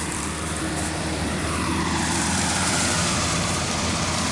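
Rice combine harvester running steadily: a continuous low engine drone with a rushing hiss of machinery over it.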